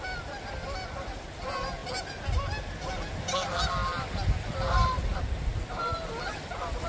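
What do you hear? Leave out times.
Wind gusting against the microphone at a lakeshore, with small waves lapping on the gravel beach.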